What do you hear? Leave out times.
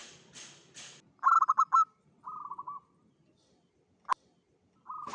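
Zebra dove (Javanese perkutut) cooing.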